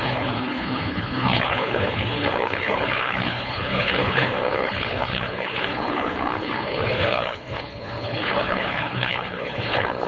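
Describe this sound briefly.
Compass 7HV electric RC helicopter in flight with its rotor head at about 1900 rpm: rotor blades and motor running with a roar and whine whose pitch keeps rising and falling as the blades load and unload.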